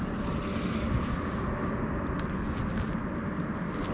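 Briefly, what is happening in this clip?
Wind buffeting the camera's microphone: a steady low rushing noise.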